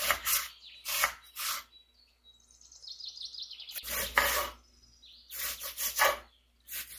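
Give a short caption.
Kitchen prep handling noises: a dozen or so short irregular clatters and rubs of dishes and utensils, with quiet gaps between them.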